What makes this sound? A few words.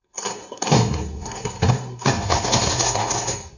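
RC car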